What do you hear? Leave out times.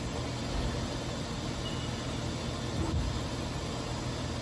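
EMCO Turn E 45 CNC lathe running, its spindle and chuck turning steadily with a low machine hum and noise.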